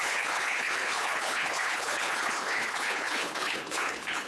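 Audience applauding, a dense steady patter of many hands clapping that fades just at the end.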